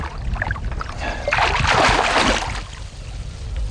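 Water splashing and sloshing in a landing net held in the water at the boat's side as a musky thrashes in the mesh, loudest about halfway through.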